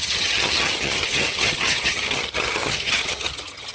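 Clear plastic bags crinkling and crackling as a bundle of bagged pop-it silicone phone cases is handled, a dense run of small crackles throughout.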